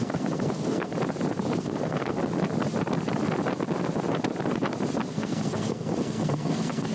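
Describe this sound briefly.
Motorboat running at speed towing a tube, with wind buffeting the microphone and the rush of churning wake water; a low, steady engine hum sits under the noise.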